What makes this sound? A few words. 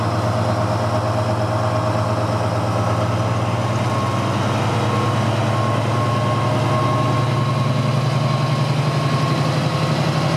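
diesel locomotive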